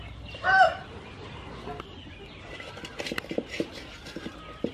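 A chicken calls once, briefly, about a second in. It is followed by scattered light clicks and ticks over a low steady background.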